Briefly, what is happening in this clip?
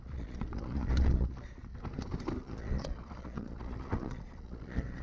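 Mountain bike riding fast down a rough dirt singletrack: a steady rush of tyres on loose dirt, broken by frequent irregular knocks, clunks and rattles from the bike as it hits bumps and roots.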